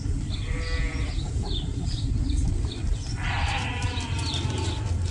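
Young rams bleating as the flock moves: a short bleat about half a second in, a few small calls, then a longer, louder bleat past the middle, over a low steady rumble.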